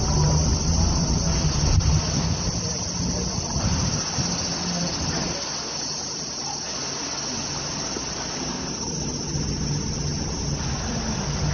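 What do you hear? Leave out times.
A steady, high-pitched chorus of cicadas in the trees.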